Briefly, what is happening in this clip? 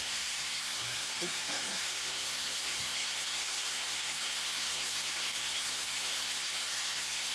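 Pork pieces with onions and garlic sizzling steadily in hot oil in an aluminium pot, being sautéed until the meat turns white.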